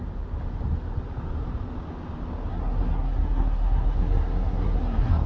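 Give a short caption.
A motor vehicle passing by.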